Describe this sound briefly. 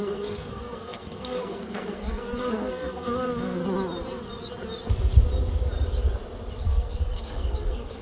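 Honey bees buzzing faintly at a hive entrance, their wing tones wavering up and down in pitch.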